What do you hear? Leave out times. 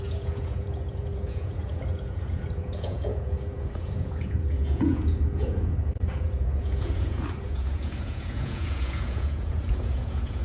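Milk running from a steel tank tap into a plastic bucket, with a steady low hum throughout and a few short knocks.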